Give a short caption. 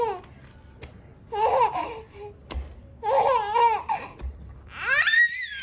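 Baby girl laughing in short bursts of giggles, about five in all.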